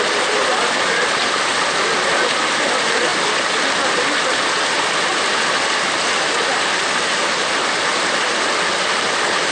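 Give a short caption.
Shallow stony creek flowing, a steady running-water sound.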